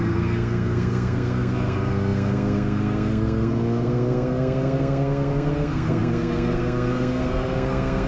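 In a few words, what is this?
motorcycle engine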